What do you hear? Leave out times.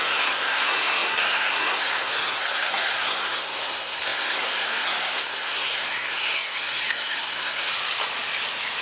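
Garden-hose spray nozzle running, water spraying onto the floor of a plastic kiddie pool in a steady hiss. Scattered clicks and splashes come from raccoons pawing at the nozzle and the water.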